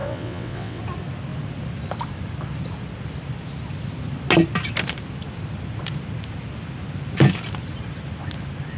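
Two sharp knocks about three seconds apart, the first followed by a couple of lighter clicks, over a low steady hum.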